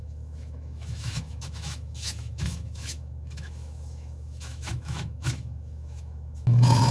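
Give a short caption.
Nova 3000 wood lathe running with a steady motor hum while a turning tool cuts the inside of a spinning acacia bowl, giving a scraping hiss with brief pauses.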